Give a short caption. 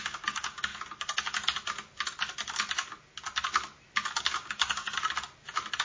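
Fast, continuous typing on an EDJO 87-key mechanical keyboard with red linear switches.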